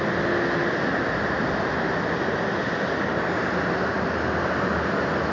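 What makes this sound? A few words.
road traffic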